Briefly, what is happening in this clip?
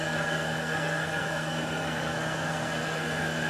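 Tormach 8L CNC lathe spindle running at about 2500 RPM as a left-hand facing tool takes light passes down the outside diameter of a brass bar: a steady hum with a high, even whine over it.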